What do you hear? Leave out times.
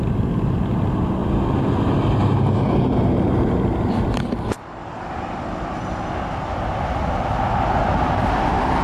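Freight train of garbage container cars rolling past with a steady rumble, mixed with road traffic noise.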